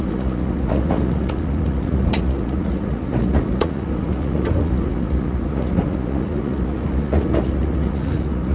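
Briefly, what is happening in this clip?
Electric limited-express train running, heard from the cab: a steady low hum and rumble with irregular knocks and clicks from the wheels on the track.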